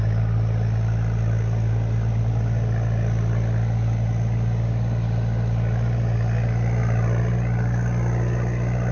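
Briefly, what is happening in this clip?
Toyota Hilux Surf's 2L-TE four-cylinder turbo diesel engine running at steady low revs while driving.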